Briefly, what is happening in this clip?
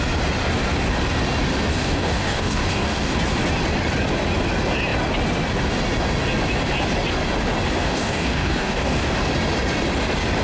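Empty steel coal hopper cars of a freight train rolling steadily past, their wheels clicking on the rails.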